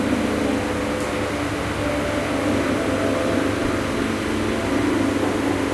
1 minute noise of a cheap table fan. The fan housing rotates and creaks in the process.